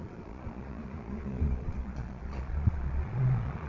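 A road vehicle's engine runs at a low, steady hum on the street. It grows louder in the second half.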